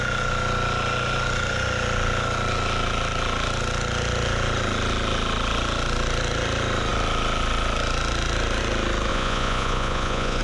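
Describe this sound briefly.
Corded Chicago Electric reciprocating saw with a metal-cutting blade running and cutting through the nails between two nailed boards, with a steady whine over the rattle of the blade.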